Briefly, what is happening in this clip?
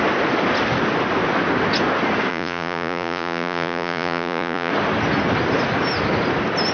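River water rushing steadily over a stony bed.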